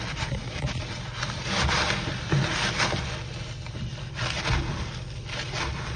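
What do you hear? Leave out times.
A cloth rubbing and wiping the inside walls of a microwave whose grime has been loosened by steam, in uneven strokes that come and go.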